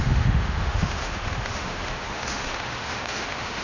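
Light rain hitting a tarp overhead, a steady even patter, with a low rumble in the first second or so.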